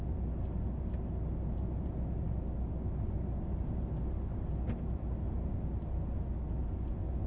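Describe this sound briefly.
Cab interior of a DAF XF 510 truck cruising at steady speed: a constant low drone from its PACCAR MX-13 straight-six diesel, mixed with tyre and road noise.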